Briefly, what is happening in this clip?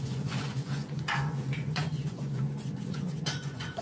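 Paintbrush strokes on a steel gate.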